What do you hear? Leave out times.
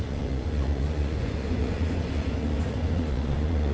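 Thai passenger train coaches rolling past a station platform: a steady low rumble of wheels and running gear on the rails, growing steadily louder.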